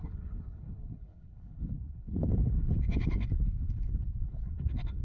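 Goats bleating three times, each a short wavering call. Under the bleats is a low rumbling noise that grows louder about two seconds in.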